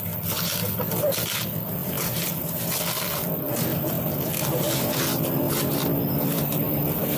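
Rustling and light scraping of leaves and grass underfoot, with scattered soft clicks and one sharp snap about one and a half seconds in, over a low steady hum.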